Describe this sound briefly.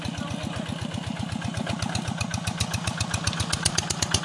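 Walking tractor's single-cylinder diesel engine running loud under load as it pulls a disc plough through the soil, with a rapid, even chugging beat.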